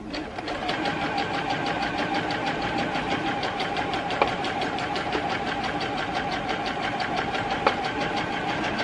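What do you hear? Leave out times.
Computerized sewing machine (DX7) running steadily as it top-stitches a pillowcase band.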